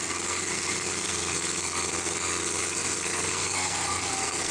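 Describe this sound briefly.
Small 30cc two-stroke gasoline engine of a 1/5-scale RC buggy running on its first break-in run, still on the stock exhaust rather than a tuned pipe.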